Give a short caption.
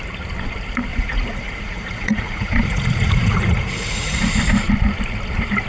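Water trickling and dripping in a cave.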